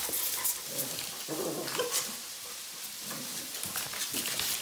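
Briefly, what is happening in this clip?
Puppies scrabbling at, chewing and rustling a cardboard box they are playing in.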